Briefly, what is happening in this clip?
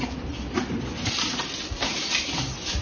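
Plastic wrapping on a large package crinkling and rustling as it is carried, with scattered light taps and clicks.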